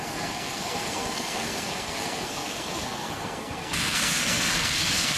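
Wind buffeting the microphone; about four seconds in, it gives way to a louder, brighter sizzle of prawns and vegetables stir-frying in a steel wok, with a few light clinks of a fork against the pan.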